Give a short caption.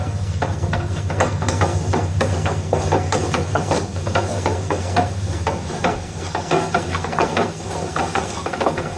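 Wooden spatula stirring and scraping onion-tomato masala in a nonstick kadhai, with many quick clicks and knocks of the spatula against the pan over a steady low hum.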